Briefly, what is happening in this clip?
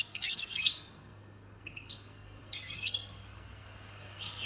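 European goldfinches twittering.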